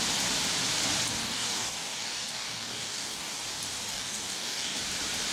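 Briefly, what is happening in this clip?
Heavy rain pouring down in a steady hiss.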